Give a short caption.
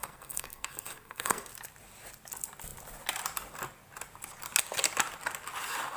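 Unboxing handling noise from a smart band's small cardboard box: irregular clicks and scrapes as the box is opened and its tray slid out.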